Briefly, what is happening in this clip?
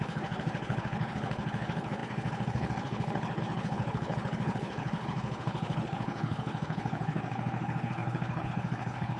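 Woodland Mills HM130 Max bandsaw sawmill running steadily, its engine driving the band blade through a Douglas fir cut.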